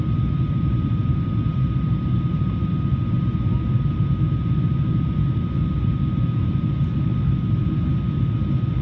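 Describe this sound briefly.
Steady cabin noise inside a Boeing 777-200 in flight: a deep, even rumble of engines and rushing air, with a thin steady tone above it.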